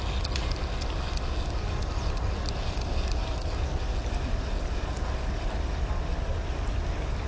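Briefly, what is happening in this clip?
Wind buffeting the microphone in a steady low rumble, with a faint steady engine drone from the large moored ferry.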